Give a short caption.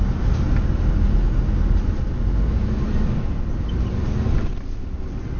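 Hino HU3K city bus heard from inside the passenger cabin while under way: a steady deep engine rumble with road noise.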